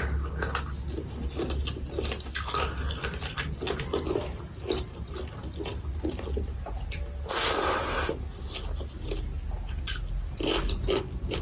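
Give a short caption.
A person chewing and eating rice with chicken curry by hand, with many short irregular clicks and wet squishes as fingers mix rice on a steel plate.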